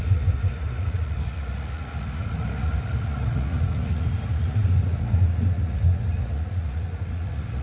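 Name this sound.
tram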